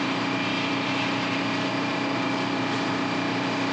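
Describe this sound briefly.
Stationary engine driving the sawmill, running steadily.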